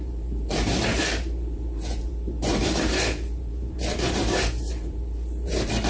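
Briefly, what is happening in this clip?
Kitchen knife slicing through an onion onto a wooden cutting board.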